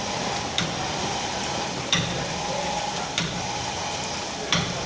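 Steam pumping engine running: a steady hiss with a sharp click about every 1.3 seconds, four times.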